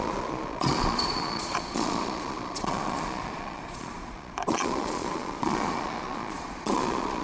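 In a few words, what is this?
tennis racket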